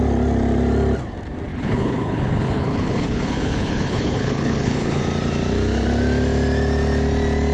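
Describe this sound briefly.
Quad bike engine running while riding, its pitch rising and falling as the throttle is opened and eased, with a few brief drops in level.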